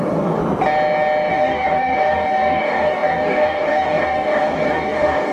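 Seoul Line 9 subway train approaching with a rumble, then sounding its horn about half a second in: a steady chord of several tones held for about five seconds.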